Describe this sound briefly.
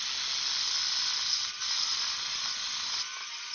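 Strip of sandpaper drawn back and forth across the bare aluminium-alloy backstrap of a Beretta 92FS frame, a faint, steady hissing rasp. It comes in several long strokes with short breaks between them. The filed hump is being smoothed to a Vertec-style profile.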